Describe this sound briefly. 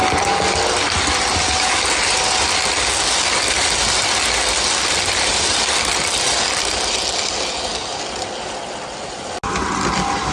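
Model railway trains running on the layout's track: a steady whirring of the locomotive motor and a rattling of wheels on the rails, with short clicks.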